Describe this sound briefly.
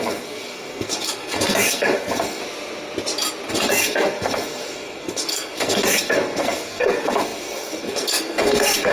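QGQ750 automatic aerosol filling line running.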